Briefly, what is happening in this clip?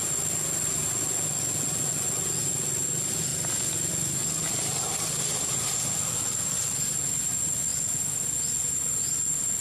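Steady high-pitched insect drone.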